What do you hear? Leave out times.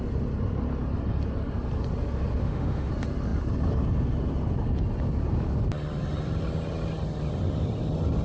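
Motor scooter engine running steadily while riding.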